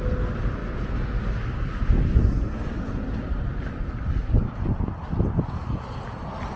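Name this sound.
wind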